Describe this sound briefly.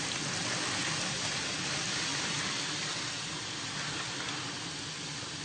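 Heavy rain pouring down, heard through a window as a steady hiss that swells a few times.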